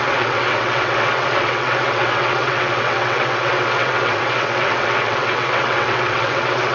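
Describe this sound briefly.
Metal lathe running steadily while a bearing block is lapped onto the spinning shaft: a constant drone of motor and gearing with a low steady hum.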